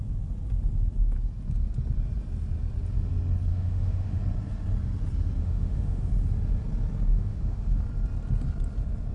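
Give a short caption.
Steady low rumble of a moving car heard from inside the cabin: engine and road noise with no sudden events.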